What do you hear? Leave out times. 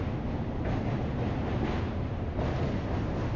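Local electric train running over a steel truss bridge, heard from its open doorway.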